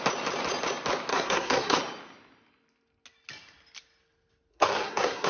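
A fast string of about ten shots from a Glock 45 MOS 9mm pistol, the hits ringing on steel targets, then a few clicks of a magazine reload about three and a half seconds in, then three more quick shots near the end.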